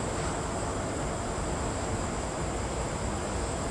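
Steady background hiss with a faint, constant high-pitched whine and a low hum: room tone, with no distinct event.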